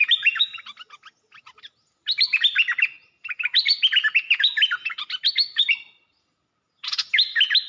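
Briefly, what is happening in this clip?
A caged decoy bulbul (merbah) singing.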